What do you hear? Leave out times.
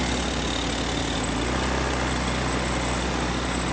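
150cc automatic ATV engine running steadily while riding along a dirt trail, a constant low drone.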